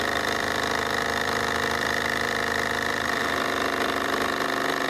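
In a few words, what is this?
steam engine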